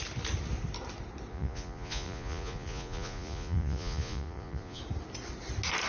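Light scattered clicks and taps of an inline skate's axle bolt, hex key and frame being handled as a wheel is bolted back on, with a brief louder rustle near the end as the skate is lifted.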